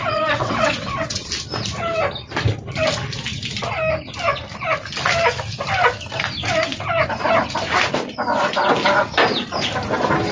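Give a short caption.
Chickens clucking, with scattered short splashes of water.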